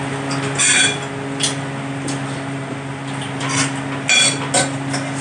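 Scattered clinks of cooked mussel shells and a spoon against ceramic plates and a bowl during a meal, loudest in a short cluster about half a second in and again a few times near the end. A steady electric-fan hum runs underneath.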